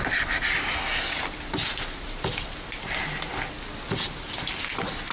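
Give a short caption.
Kitchen knife slicing raw chicken breast on a plastic cutting board. Scattered light taps and clicks of the blade against the board come with soft rubbing as the meat is handled.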